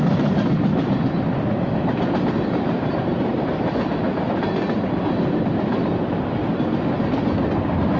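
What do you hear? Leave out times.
Tank cars and covered hopper cars of a long freight train rolling past on steel rails.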